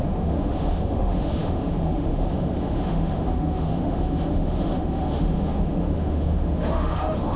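Tram running along street track, with a steady low rumble of its motors and wheels on the rails.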